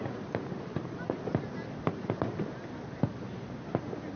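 Distant aerial fireworks bursting about 1 km away: about eight sharp bangs at irregular intervals, some in quick pairs, over a faint steady background.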